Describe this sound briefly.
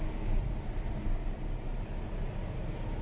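Diesel truck running at road speed, heard from inside the cab.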